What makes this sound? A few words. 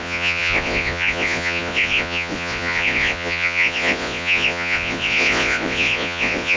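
chicken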